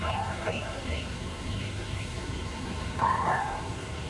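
Young puppy whimpering: a falling whine in the first second, then a louder pair of short yelps about three seconds in.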